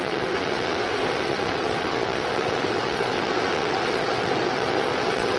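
Steady wash of breaking ocean surf, an even rushing noise with no single wave crash standing out.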